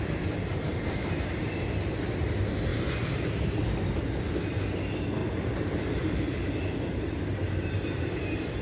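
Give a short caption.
Freight train's double-stack container cars rolling past close by: a steady rumble and clatter of steel wheels on the rails.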